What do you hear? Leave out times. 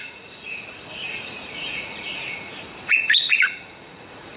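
Decoy bulbul (merbah lekir) calling from its cage.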